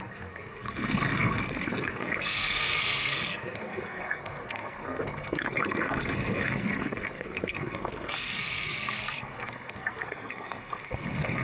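Scuba diver breathing underwater through a regulator: a hissing inhale about two and a half seconds in and again about eight and a half seconds in, each followed by a burst of rumbling exhale bubbles.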